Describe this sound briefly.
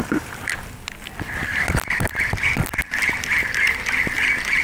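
A Mavllos Greek 1000 spinning reel being cranked to retrieve a lure.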